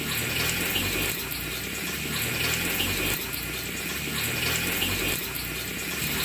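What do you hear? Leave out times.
Moong dal pakoris sizzling and bubbling in hot oil in a kadhai as more batter is dropped in: a steady, faint frying hiss with light crackle.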